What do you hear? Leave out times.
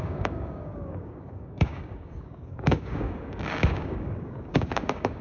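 Fireworks display: aerial shells launching and bursting in a rapid, irregular run of sharp bangs and cracks.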